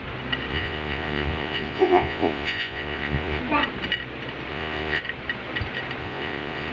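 Clear plastic packaging wrap crinkling and rustling as it is handled, with many small irregular clicks and ticks.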